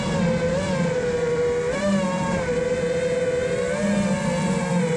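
iFlight Nazgul Evoque F5 HD 5-inch FPV quadcopter's motors and propellers whining steadily, the pitch rising and dipping slightly a few times. Heard through the GoPro mounted on the drone.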